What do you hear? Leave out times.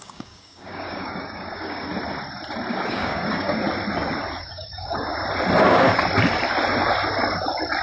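Sumatran elephants wading in a shallow river: water splashing and sloshing around their legs.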